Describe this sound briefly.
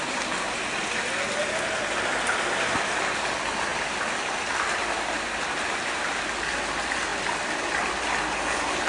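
Steady rushing hiss of water in an underground brick tunnel while a small boat passes below.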